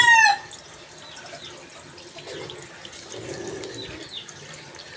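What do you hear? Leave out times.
Chickens calling.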